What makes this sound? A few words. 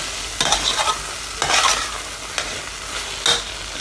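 stirring spoon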